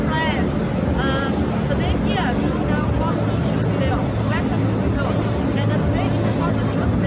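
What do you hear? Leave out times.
Busy exhibition-hall ambience: a steady low hum and rumble with indistinct voices in the background.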